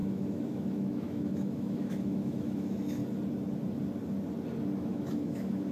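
Spray-foam rig running while foam is sprayed from the gun: a steady machine hum with two low tones over a broad hiss, with a few faint ticks around two and three seconds in and twice after five seconds.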